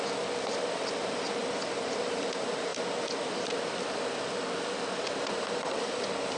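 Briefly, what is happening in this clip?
Scattered small, sharp clicks and taps of a metal tool prying at a disassembled mobile phone's frame and clips, about eight in all, over a steady low hum.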